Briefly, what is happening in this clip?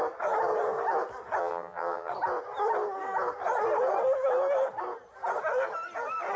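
Hunting hounds baying: first a few separate bawls.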